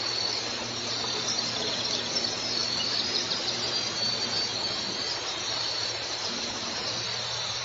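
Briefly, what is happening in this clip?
Chorus of insects, likely crickets, chirping in an even, pulsing high trill over a steady background hiss.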